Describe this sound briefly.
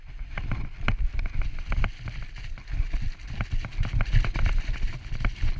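Mountain bike descending a wet, slushy track at speed: tyres hissing through slush and grit, the bike rattling and clattering over bumps, over a low rumble.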